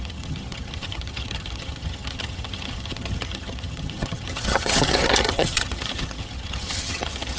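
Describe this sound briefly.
Rain pattering steadily on a car's roof and windscreen, heard from inside the car.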